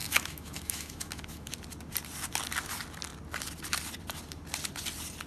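Aluminium foil crinkling in quiet, irregular little crackles as a hand presses and shapes it around a small wrapped container.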